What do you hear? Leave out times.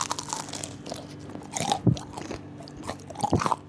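Crisp deep-fried noodle pakoras crunching and crackling as they are handled and broken apart by hand. There are three louder crunches.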